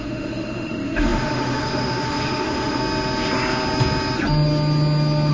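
LulzBot TAZ 6 3D printer's stepper motors whining in steady tones as the extruder retracts the filament to keep the nozzle clean. The pitch steps up about a second in and shifts again near the end.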